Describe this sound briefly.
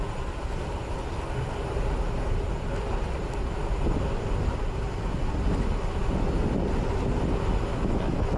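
Steady wind noise on the camera microphone and the rumble of bicycle tyres rolling on a concrete road at riding speed.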